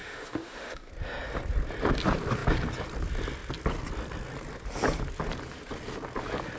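Mountain bike rolling fast over a rough, muddy dirt trail: tyre noise with knocks and rattles from the bike over bumps, heaviest about two seconds in and again around five seconds, over wind rumble on the microphone.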